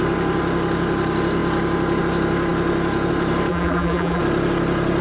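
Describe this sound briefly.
Kubota B2261 compact tractor's three-cylinder diesel engine running at a steady speed.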